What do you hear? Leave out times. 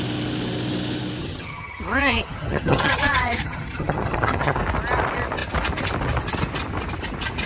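A floatplane's propeller engine drones steadily as it flies low over the water.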